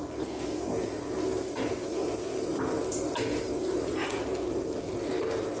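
Wooden spatula stirring a thin, watery masala gravy in a kadai: faint scraping and sloshing strokes, several in a row.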